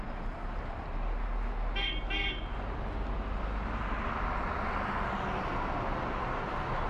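A vehicle horn gives two short toots about two seconds in, over a steady low rumble of highway traffic.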